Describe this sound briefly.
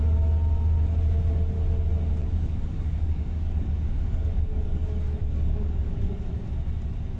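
Volvo B7RLE single-decker bus heard from inside the saloon: the diesel engine running under a low rumble, with a loud whine from its ZF automatic gearbox that rises and falls in pitch as the bus gains and eases off speed.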